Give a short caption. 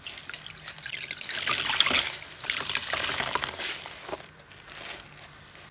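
A large, soapy car sponge squeezed and wrung by hand over a basin of water, squelching as water pours and dribbles out. This happens in several separate squeezes.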